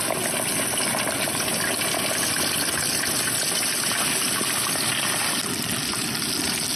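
Hot frying oil sizzling and bubbling around a whole turkey in a turkey-fryer pot: a steady hiss thick with small crackles.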